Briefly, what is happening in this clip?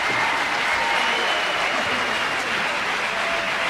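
Large theatre audience applauding steadily, with a few long, high-pitched whistles sounding over the clapping.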